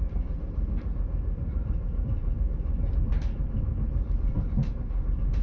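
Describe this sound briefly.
Passenger train running at speed, heard from inside the carriage: a steady low rumble of wheels on rail with irregular clicks and knocks from the track.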